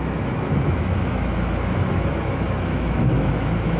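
An engine running steadily at an even speed, with one small knock about three seconds in.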